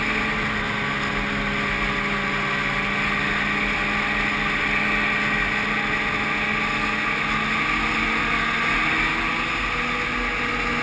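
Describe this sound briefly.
1995 Ski-Doo Grand Touring snowmobile's two-stroke engine running under way across open snow.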